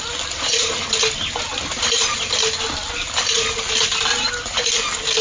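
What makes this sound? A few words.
hand pump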